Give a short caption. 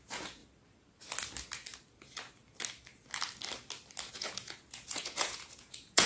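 Plastic packaging crinkling as hands open and handle it: bubble wrap and a clear plastic bag.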